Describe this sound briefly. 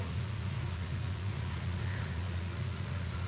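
Graphite pencil sketching on paper: many short, light scratching strokes, over a steady low hum.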